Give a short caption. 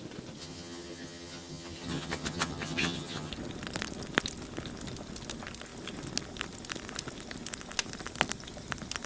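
Campfire crackling, with sharp irregular pops over a low hiss.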